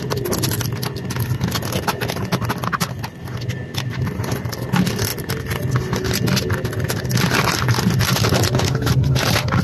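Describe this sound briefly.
Cellophane shrink-wrap being picked at with fingernails and torn off a plastic CD jewel case: scattered sharp clicks, scratches and crinkling tears.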